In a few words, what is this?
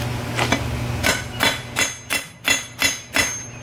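hammer on anvil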